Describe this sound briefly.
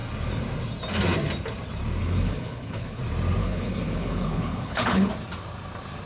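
Diesel engine of a JCB 3DX backhoe loader running under hydraulic load as its backhoe digs a trench, with scattered knocks and clatter from the bucket working the soil.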